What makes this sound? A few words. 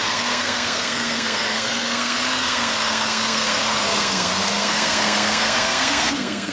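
tractor engine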